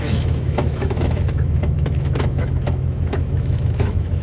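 Mercedes G500's V8 engine running at low speed, heard from inside the cabin as a steady low rumble, with irregular clicks and knocks from the tyres rolling over cobblestones.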